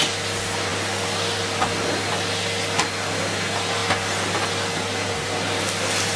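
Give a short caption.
Numatic Henry Turbo cylinder vacuum cleaner running steadily with a constant motor hum, its floor tool working over carpet.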